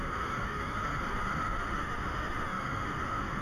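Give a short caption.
Whitewater rapids pouring over a rock ledge.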